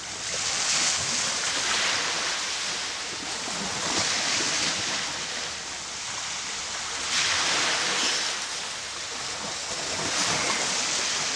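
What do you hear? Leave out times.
Small waves breaking and washing up onto a sand beach.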